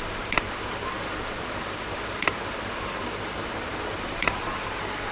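Three single computer-mouse clicks, about two seconds apart, over a faint steady room hiss.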